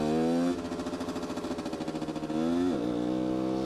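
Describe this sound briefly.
Rieju MRT 50's 50 cc two-stroke engine under way, its pitch climbing as it pulls and dropping back at each gear change, several times over.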